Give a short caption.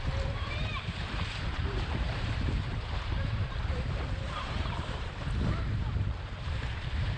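Wind buffeting the microphone over the rush and splash of water along a windsurf board's hull as it sails through chop, a steady loud roar with no break.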